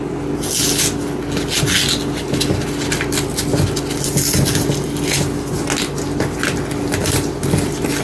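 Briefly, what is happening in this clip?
Scattered light clicks, taps and short rustles of spice containers being handled and shaken while chicken is seasoned, over a steady low hum.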